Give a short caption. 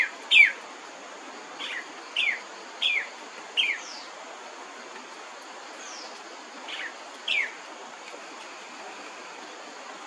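Scarlet-rumped cacique calling.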